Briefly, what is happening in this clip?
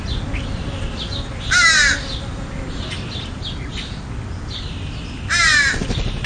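Crow cawing.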